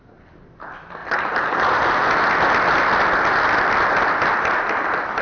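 Audience applauding, starting abruptly about half a second in, loud and steady, then dying away near the end.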